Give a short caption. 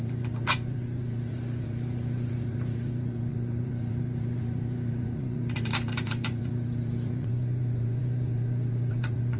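Steady engine drone of hedge-cutting machinery working on the lane, which sounds like the council brush-cutting or cutting the hedge.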